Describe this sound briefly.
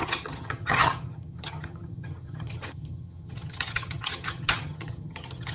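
Hands handling a pregnancy-test cardboard box and opening the test's paper wrapper.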